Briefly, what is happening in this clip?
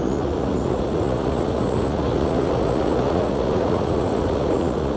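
Onboard sound of a twin-motor RC plane in flight: a steady rush of propeller and wind noise.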